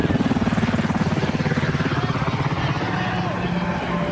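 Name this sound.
helicopter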